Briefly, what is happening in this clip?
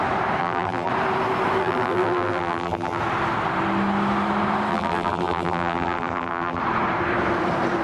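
Steady motorway traffic passing below: continuous tyre noise from cars, vans and heavy lorries.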